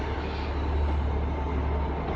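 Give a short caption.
A GWR diesel multiple-unit train running slowly past along the platform as it pulls in, with a low engine hum and wheel noise.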